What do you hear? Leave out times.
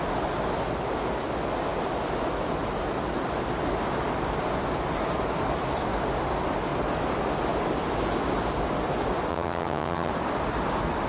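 Steady rushing noise, like surf or wind, with no distinct events.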